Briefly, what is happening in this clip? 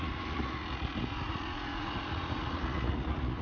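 Dirt bike engine running at low trail speed, its pitch rising and falling as the throttle is worked.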